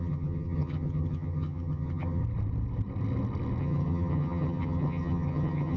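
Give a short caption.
Steady wind rush and low rumble on a handlebar-mounted GoPro's microphone as a bicycle rolls along a paved path.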